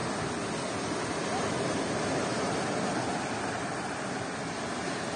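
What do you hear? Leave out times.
Storm surf on the Black Sea.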